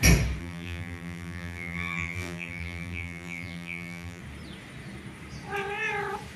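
A domestic cat gives one drawn-out, wavering meow lasting under a second, about five and a half seconds in. Earlier there is a sharp thump just under half a second in, then a run of about five short high chirps.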